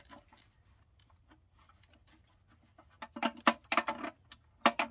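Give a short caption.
Small screwdriver prying at the metal wheel-cover cap on a Ford F-350 dually's rear wheel: irregular metallic clicks, taps and scrapes, sometimes several in quick succession.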